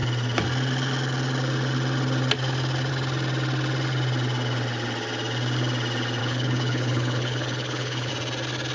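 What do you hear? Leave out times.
Small electric motor and plastic gear train of a 1980s Radio Shack Robotic Banker toy robot arm running steadily as the arm swings and lowers, a low hum that swells and eases a little. A few sharp clicks from the mechanism.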